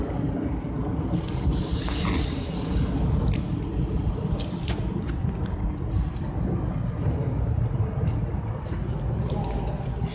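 Phone microphone handling noise: the phone rubbing and knocking against a nylon jacket, with scattered clicks and a rustle about two seconds in, over a steady low rumble.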